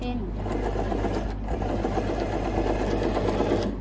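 Janome 393 sewing machine running steadily, stitching through fabric on its yellow D pattern stitch; the motor and needle start about half a second in and run on without pause.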